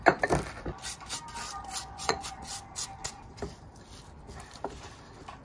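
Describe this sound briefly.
White ceramic bowls clinking and knocking together, with scraping and rubbing as wet cat food is scraped from one bowl into another and kneaded by a gloved hand.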